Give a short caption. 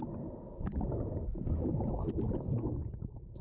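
Pool water heard underwater.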